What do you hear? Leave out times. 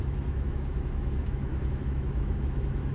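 Steady low drone of a car's engine and tyres on a wet road, heard from inside the cabin while cruising at a constant speed.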